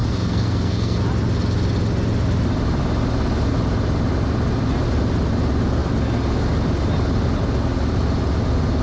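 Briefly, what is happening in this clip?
Helicopter cabin noise in flight: the engine and rotor running loud and steady with a strong low hum, heard from inside the cockpit.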